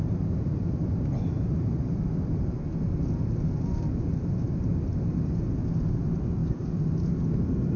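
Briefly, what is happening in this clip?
Steady low cabin noise of an Airbus A330-200 in flight: engine and airflow noise heard inside the passenger cabin, with a few faint clicks.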